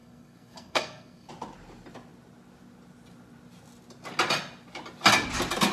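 Containers and jars being moved about on a kitchen cabinet shelf: a few light knocks, then a louder clatter near the end.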